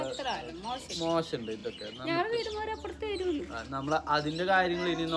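A man and a woman talking, with continuous conversational speech.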